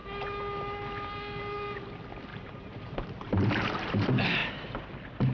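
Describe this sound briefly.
Oars of a rowing boat dipping and splashing in the water.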